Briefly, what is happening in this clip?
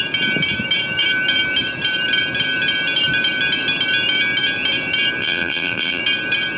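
Railway level-crossing bells ringing continuously in fast, even strokes, with steady high ringing tones, while the crossing is active.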